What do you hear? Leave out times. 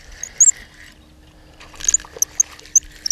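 Spinning reel squeaking in short, high chirps, about a dozen at uneven intervals, as the handle is cranked to bring in a hooked rainbow trout. The reel keeps squeaking even though it has been lubricated.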